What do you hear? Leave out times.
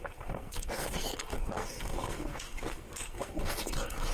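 A person chewing mouthfuls of rice eaten by hand: many small irregular clicks and mouth smacks, with a few louder ones.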